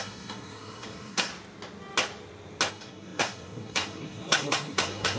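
A series of sharp taps or knocks, about one every half second or so, quickening to several in quick succession near the end, over a low steady hum.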